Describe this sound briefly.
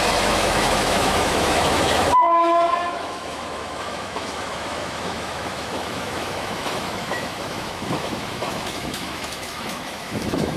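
Passenger train approaching and running past.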